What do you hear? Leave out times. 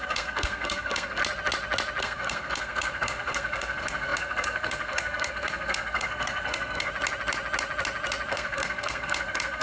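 Small hydraulic breaker with a chisel bit hammering on a brick.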